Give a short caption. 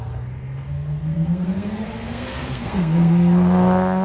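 Cars accelerating hard past the roadside one after another as they leave a car show.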